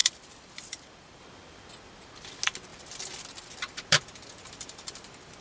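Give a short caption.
A metal kitchen spoon stirring and prodding polymorph thermoplastic pellets in hot water: scattered light clinks and scrapes.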